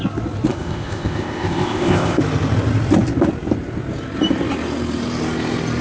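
A motor vehicle engine runs in the background as a steady low hum. Over it come a few sharp clicks and taps from hand-stitching a zipper onto a fabric suitcase with an awl, the loudest a little past the middle.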